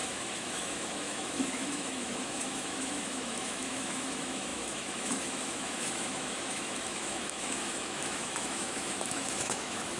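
A hand squishing and swirling wet grey clay-like paste in water in a plastic tray, giving continuous wet squelching and sloshing. A sharp click comes about nine and a half seconds in.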